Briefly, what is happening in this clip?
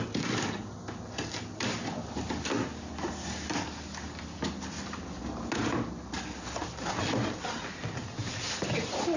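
Scissors cutting through packing tape on a cardboard box, with irregular sharp clicks, scrapes and cardboard crackling.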